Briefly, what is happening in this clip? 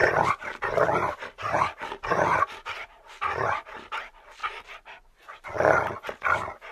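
A dog barking and vocalizing in a quick, irregular series of short bursts.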